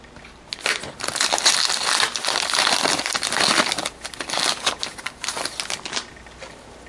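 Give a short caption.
A trading-card pack wrapper being torn open and crinkled.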